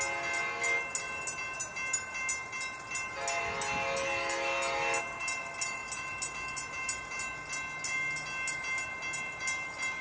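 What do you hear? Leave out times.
Approaching Amtrak train's multi-chime Nathan K5LA air horn sounding several separate blasts from a distance.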